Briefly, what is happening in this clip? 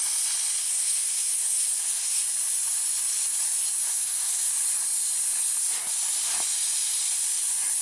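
Hypertherm Powermax45 plasma cutter torch cutting through 3/8-inch steel: a loud, steady hiss of the plasma arc and its compressed air, with an occasional faint crackle.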